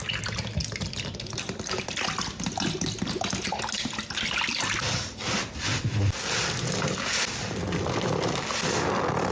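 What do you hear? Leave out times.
Gloved hands squeezing and wringing soap-soaked sponges in a sink full of thick suds.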